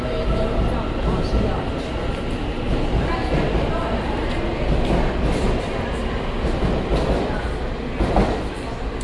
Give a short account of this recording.
In the station hall, lunar New Year, traffic sound, The train passed, Binaural recordings, Sony PCM D100+ Soundman OKM II